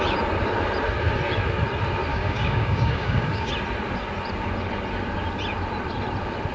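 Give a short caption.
A pair of class 742 diesel locomotives running away into the distance, their low engine rumble fading steadily, with birds chirping.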